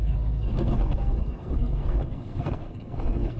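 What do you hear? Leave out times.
Car engine running as the car drives on a rough dirt road, its low hum stepping up and down in pitch under a rumble of tyres, with repeated knocks and rattles as it jolts over the ruts.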